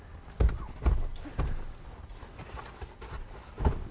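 A few irregular thuds of children bouncing and shifting their weight on a foam mattress laid over a cardboard bed frame, the loudest about half a second in and another near the end.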